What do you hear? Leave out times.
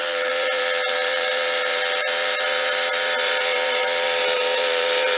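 Electric scroll saw starting up and running with a steady hum while it cuts the waste from around a carved wooden plaque.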